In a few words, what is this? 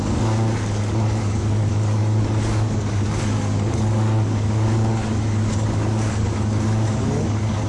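race car engine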